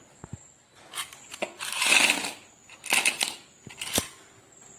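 Plastic hair-clip case and metal bobby pins being handled: short bursts of crinkling and rattling with a few sharp clicks, the loudest burst about two seconds in.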